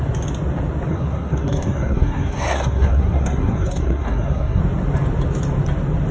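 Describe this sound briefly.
Scattered light metallic clicks, taps and scrapes of hands handling the metal parts of a partly assembled Aprilia RSV4 engine, its cam gears and timing chain, over a steady low background hum.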